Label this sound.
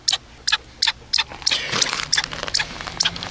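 chipmunk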